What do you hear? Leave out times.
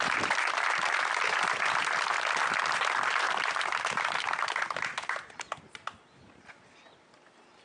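Crowd applauding.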